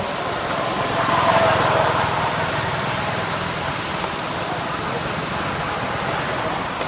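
A road vehicle passing: steady outdoor noise that swells about one and a half seconds in and then slowly fades.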